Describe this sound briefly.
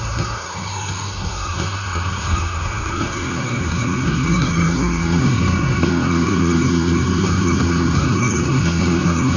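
CNC-WE wireless rotary tattoo machine running with a steady hum as its needle pulls lines into practice skin.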